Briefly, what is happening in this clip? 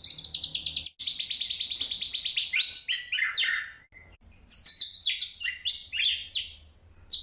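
White-rumped shama (murai batu) singing vigorously: a string of loud, varied whistled phrases and fast trills, broken by short pauses.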